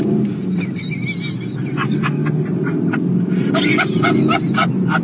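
Car engine and road noise heard from inside the cabin while driving, a steady drone. From about two seconds in, a quick run of short sharp sounds comes over it.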